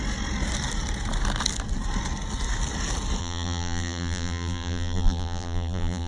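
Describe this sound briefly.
RC crawler truck's electric motor and gearbox whining, its pitch wavering with the throttle, while its six tyres crunch over dry leaves, twigs and loose dirt with scattered small clicks and crackles.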